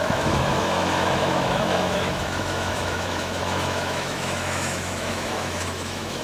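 Chairlift terminal machinery running with a steady low hum as chairs travel around the bullwheel.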